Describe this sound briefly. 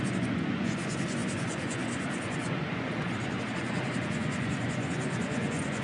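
A small wooden knife rubbed back and forth on concrete, a soft gritty scraping as the rough pavement grinds its edge smoother.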